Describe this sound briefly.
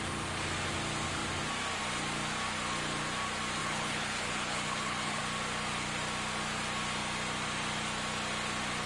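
Honda EB6500X generator's single-cylinder GX390 engine running steadily with no load, at full speed with the auto throttle off, shortly after a choked cold start.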